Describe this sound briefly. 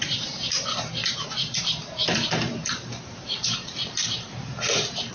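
A person chewing a mouthful of kimchi and pork close to the microphone.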